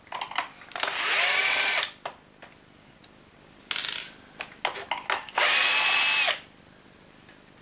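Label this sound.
drill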